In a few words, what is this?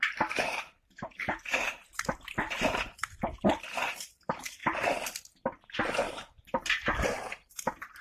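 water splashing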